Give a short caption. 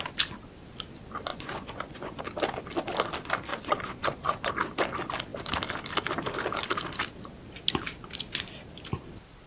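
A person eating seafood: chewing and crunching.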